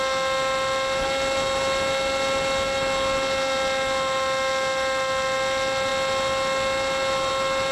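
Motor and propeller of an FPV flying wing whining steadily at constant throttle, heard from the onboard camera, with a hiss of rushing air beneath it.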